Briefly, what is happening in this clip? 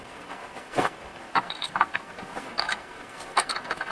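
Machined aluminium parts and hand tools handled on a workbench during assembly of an engine cradle mount: scattered light clicks, taps and metal-on-metal knocks.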